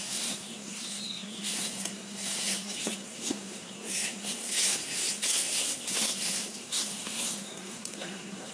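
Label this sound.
rustling foliage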